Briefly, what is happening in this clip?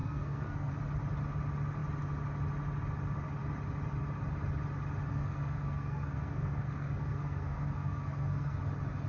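A vehicle's engine running steadily with road noise, heard from inside the cabin while driving.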